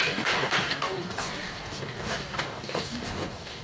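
A team of players crowding into a huddle: shuffling feet and rustling clothes under low murmured voices, with a few sharp hand smacks or claps in the first second and a half.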